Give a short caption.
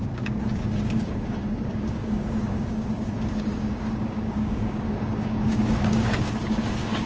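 Vauxhall Monaro's V8 engine running at a steady, even note over tyre and road noise, heard from inside the car's cabin, with a few faint rattles.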